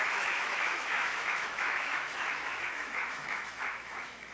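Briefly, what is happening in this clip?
Audience applauding.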